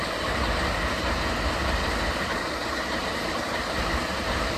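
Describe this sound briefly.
Norfolk Southern GE diesel freight locomotives standing on the track with their engines running: a steady low engine rumble with a faint steady whine above it.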